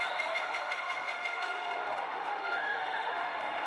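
Spectators in an indoor handball hall, a steady crowd noise with a sustained pitched tone held through it.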